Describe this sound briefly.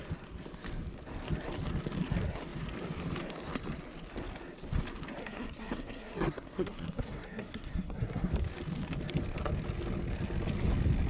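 Mountain bike descending a dirt forest singletrack: tyres rumbling over the trail with the bike rattling and knocking over bumps, and wind buffeting the microphone.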